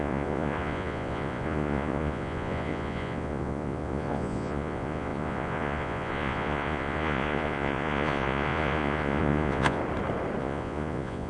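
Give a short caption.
Wind rushing over the microphone of a camera worn on a paraglider in flight.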